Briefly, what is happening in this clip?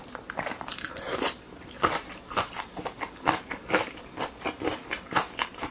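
Close-miked eating sounds.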